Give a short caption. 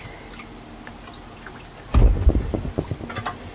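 Elderflower heads and lemon being stirred into liquid in a large plastic bowl: a few light ticks of the utensil.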